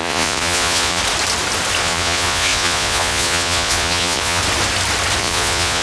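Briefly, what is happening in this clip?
Heavy rain falling steadily.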